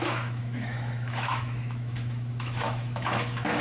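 Small handling noises of objects being picked up and moved, ending in two sharp clicks close together, over a steady low hum.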